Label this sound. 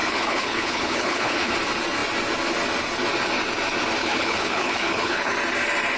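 spirit box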